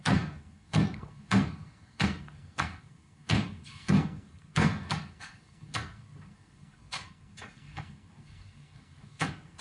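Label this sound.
footsteps on treadmill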